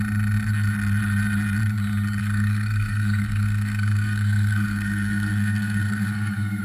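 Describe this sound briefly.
Tricopter's motors and propellers running steadily in flight, heard up close from a camera mounted on the frame: a loud, even drone with a strong low hum and a higher whine.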